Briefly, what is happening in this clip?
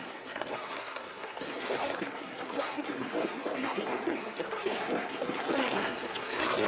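River water rushing and splashing around a raft.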